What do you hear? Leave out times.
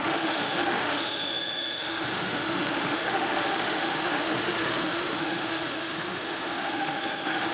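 Bandsaw with a half-inch blade running and cutting through a small wooden block, a steady machine hum under the rasp of the cut.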